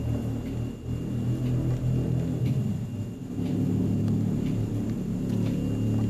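A low steady hum with a faint high whine above it and a few soft clicks.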